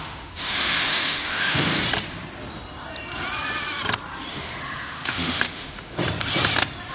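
12 V cordless drill-driver running in several short runs, the longest about a second and a half, driving screws into the side cover of an electric scooter's hub motor.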